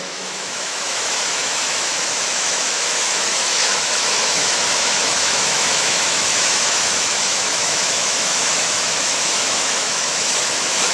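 Ocean surf breaking and washing up the beach, a steady rushing noise that grows fuller about half a second in.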